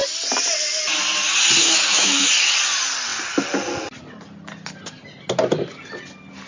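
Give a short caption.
Small angle grinder with a sanding disc sanding pine.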